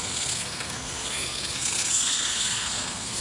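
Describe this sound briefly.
Several electric radio-controlled racing cars lapping the track: overlapping high-pitched motor whines that rise and fall as the cars accelerate and brake.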